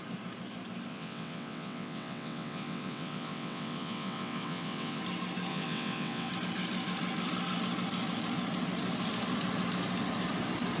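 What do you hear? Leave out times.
New York Atlantic Railway freight train approaching, led by an EMD GP38-2 and an MP15AC diesel locomotive.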